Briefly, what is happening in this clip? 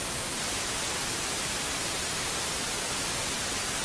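Steady television static hiss.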